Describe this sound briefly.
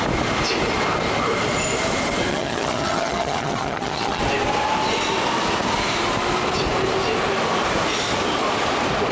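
Beijing Subway SFM04 metro train pulling out of an underground station: a steady rumble of wheels on rail.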